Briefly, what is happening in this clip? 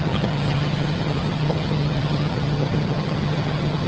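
Stream water rushing over rocks, a loud, even wash, with a steady engine hum underneath as a vehicle crosses through the shallow stream.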